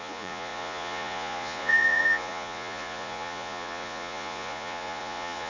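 Fire truck idling at a standstill, a steady engine hum with faint constant whining tones. About one and a half seconds in comes one loud, high beep lasting about half a second.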